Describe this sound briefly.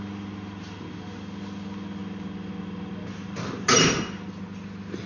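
A steady low electrical hum.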